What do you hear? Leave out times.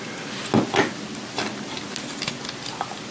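Mostly quiet.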